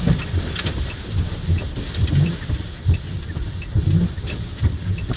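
Car cabin noise while stopped in traffic in the rain: an uneven low rumble with scattered sharp taps on the car.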